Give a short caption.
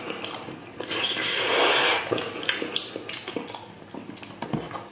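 Wet squelching and tearing as a braised spiced sheep's head is pulled apart by hand, mixed with close-up chewing and lip-smacking, in irregular sticky clicks and bursts.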